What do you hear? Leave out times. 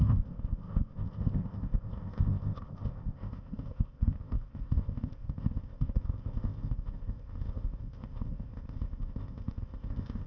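Continuous low wind rumble with dense, irregular rattling and knocking, as from moving fast downhill over rough, rocky ground.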